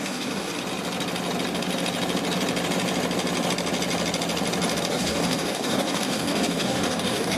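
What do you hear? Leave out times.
Wilesco D-20 miniature steam engine running steadily, driving belt-driven toy workshop machines through line shafting: a continuous fast mechanical clatter.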